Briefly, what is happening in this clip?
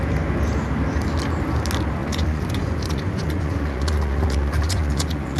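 Cat crunching dry kibble: scattered small sharp clicks over a low steady rumble.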